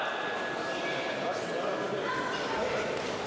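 Spectators shouting and cheering in a large, echoing sports hall as the kickboxing round gets under way.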